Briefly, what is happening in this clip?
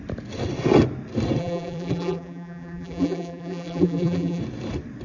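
Detroit Diesel 6-71 cylinder liner being turned on a steel table-top, its carbon-crusted end scraping against the metal.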